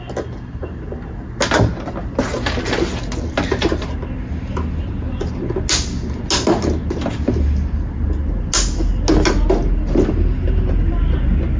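Plastic latches of an LED TV panel's inner frame clicking and snapping as they are pried loose with a knife, along with knocks of the frame being handled: a series of sharp, irregular clicks.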